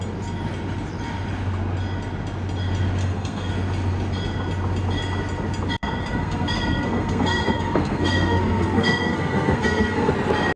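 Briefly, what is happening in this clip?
MBTA commuter rail train approaching with its cab car leading and the diesel locomotive pushing at the rear.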